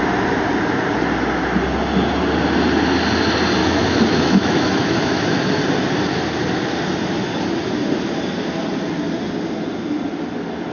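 Ise Railway Ise-III type diesel railcar running past and away down the line, its engine and rail noise fading steadily as it recedes.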